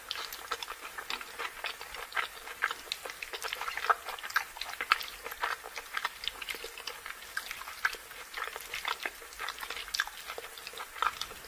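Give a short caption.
Close-miked chewing and wet mouth sounds of a person eating chicken curry and rice by hand.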